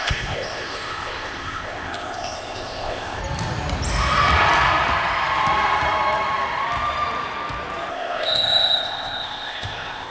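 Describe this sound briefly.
Indoor volleyball play echoing in a large gym: ball hits and players' shouts and calls.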